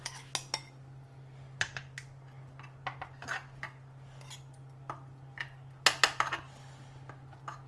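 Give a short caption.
Kitchen utensils clinking and clattering against dishes in irregular taps and scrapes while a marinade is mixed for lamb chops.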